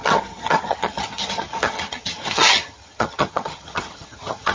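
Light clicks and taps of the add-on blind's top hooks being worked into the gap at the top of a door's glass frame, with a brief scrape about two and a half seconds in.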